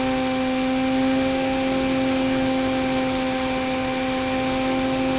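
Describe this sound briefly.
Mini Skywalker's electric motor and propeller running at a steady drone.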